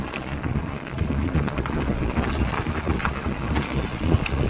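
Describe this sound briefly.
Wind buffeting a moving camera's microphone as a low, uneven rumble, with mountain-bike tyres rolling over a dirt and gravel trail and scattered small clicks and crunches.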